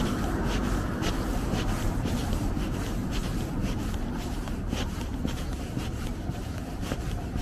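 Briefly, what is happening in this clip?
City street ambience.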